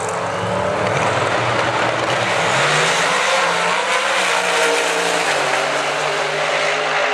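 Two Pro Modified drag cars, a Dodge Viper and a Vauxhall Victor, launching and running at full throttle side by side down the drag strip. The loud engine noise builds about half a second in and holds, and the engine pitch rises and dips as they accelerate away.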